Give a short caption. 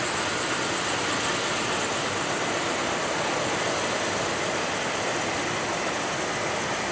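Airbus H120 (EC120) helicopter running steadily on the ground after landing, its Arrius turboshaft and rotor giving an even, unbroken noise.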